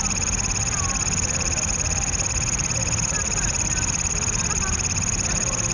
Taipei EXPO Park, Taiwan - Night in the park
Night in the park, Insects, Traffic Sound, People walking in the park
Please turn up the volume a little
Zoom H6, M/S
17 February 2014, 20:13